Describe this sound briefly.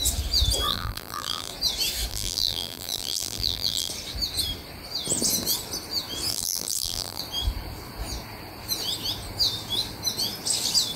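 Many small birds chirping in quick, overlapping calls.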